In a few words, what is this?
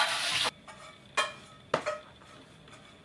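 frying pan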